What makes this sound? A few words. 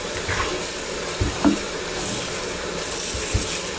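knife chopping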